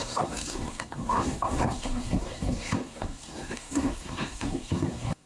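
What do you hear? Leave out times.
A spatula mixes and scrapes thick choux dough in an enamel saucepan, with scattered taps against the pot.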